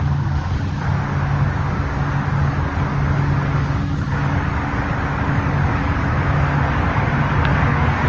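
Diesel engines of a river towboat pushing barges, a steady low drone with a pitched hum, growing slightly louder toward the end.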